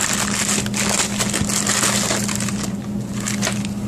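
Clear plastic zip-lock bag crinkling as hands rummage through it and pull parts out. The crinkling is dense for about three seconds, then dies down to a couple of faint rustles.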